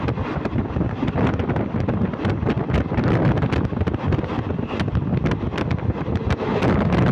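Moving Indian Railways passenger coach heard from its open doorway: a steady rumble of steel wheels on the rails, full of many sharp clicks and rattles, with wind buffeting the microphone.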